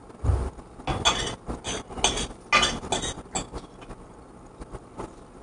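A fork clinking and scraping against a ceramic bowl while eating from it: a run of sharp clinks between about one and three and a half seconds in, sparser and softer afterwards. A low thump comes about half a second in.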